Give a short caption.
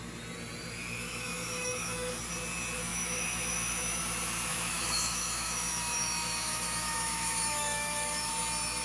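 Handheld rotary tool with a thin cut-off disc cutting through a beef shank bone ring lodged on a dog's lower jaw.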